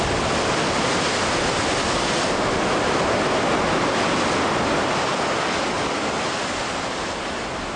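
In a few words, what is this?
surf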